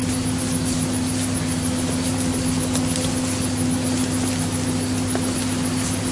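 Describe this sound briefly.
Steady low hum over a faint hiss.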